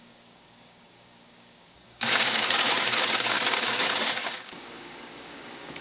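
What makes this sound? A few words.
ice shaver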